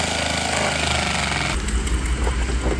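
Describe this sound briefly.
Truck engine running at low speed.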